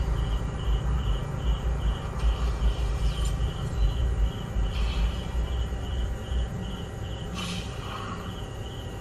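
Cricket-like insect chirping, an even pulse repeating about two to three times a second, over a low rumble that fades about six and a half seconds in.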